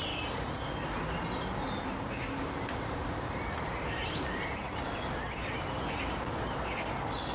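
Outdoor ambience: scattered short bird chirps over a steady background hiss.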